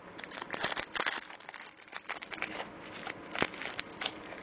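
2009 Topps Mayo football pack wrapper crinkling in the hands as it is opened: a run of irregular, sharp crackles.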